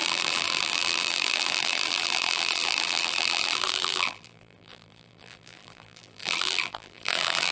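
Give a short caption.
Cordless drill with a round abrasive head grinding out the inside of a coconut shell half.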